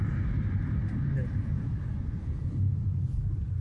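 Car engine hum and road noise heard from inside a moving car: a steady low drone with a constant rush of tyre noise.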